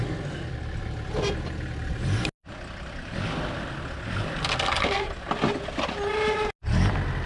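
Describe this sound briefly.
A motor vehicle's engine running with a steady low rumble, heard in several short clips broken by abrupt cuts.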